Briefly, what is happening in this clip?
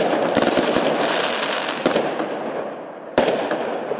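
Aerial fireworks going off in quick succession.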